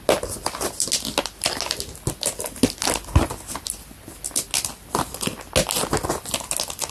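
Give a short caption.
Packaging of a mystery figure being crinkled, picked at and torn by hand in a struggle to get it open, with irregular sharp crackles and clicks.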